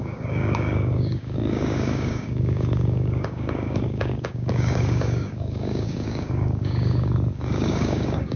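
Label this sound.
cat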